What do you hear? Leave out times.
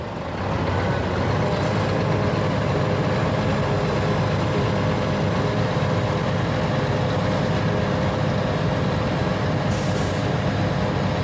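Scania P420 hooklift truck's diesel engine running with its hydraulic pump driving the hook arm back and out.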